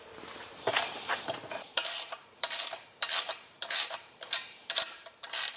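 Ratchet wrench tightening the nut of a U-bolt clamp that fastens a weather station's bracket to a steel conduit pole. The ratchet clicks in a steady rhythm of just under two strokes a second, starting about one and a half seconds in.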